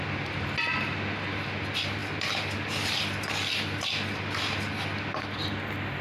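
A wooden spatula and a hand stirring and scraping dry roasted semolina and sugar in a steel bowl, with scattered short scrapes and clinks against the bowl, over a steady low hum.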